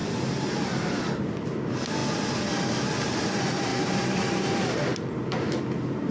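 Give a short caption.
Cordless drill/driver running, driving a coarse-thread flooring screw through the tongue of a hardwood floorboard without a pilot hole.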